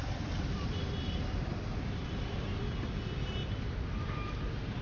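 Steady low rumble of a vehicle driving through busy road traffic, with faint short high beeps now and then.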